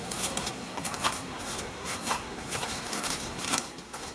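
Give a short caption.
Metal spatula stirring thick precast concrete slurry in a small cup: a continuous run of rubbing scrapes with small clicks as the blade works against the cup.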